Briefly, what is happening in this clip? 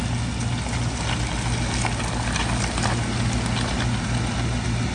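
Pickup truck horn tooting in a string of short honks.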